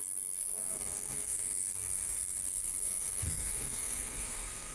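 80K ultrasonic cavitation handpiece running with water on its face, giving a steady high-pitched hissing sizzle as the water is agitated and spattered; the strength of the spatter is used to test the head's output power.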